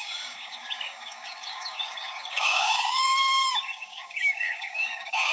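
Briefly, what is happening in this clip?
Parrots calling.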